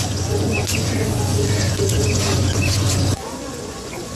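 Wood fire in a clay stove crackling, with a few sharp pops and clicks, the first the loudest. Under it a low steady hum cuts off suddenly about three and a half seconds in.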